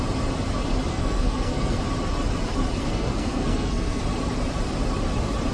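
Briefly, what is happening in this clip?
Steady airliner cockpit noise in flight: an even rush of air and engine drone with a low hum and a faint steady high tone.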